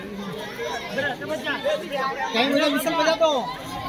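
Indistinct chatter of several voices talking and calling out at once, no clear words.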